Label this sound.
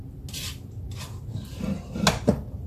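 cooking utensil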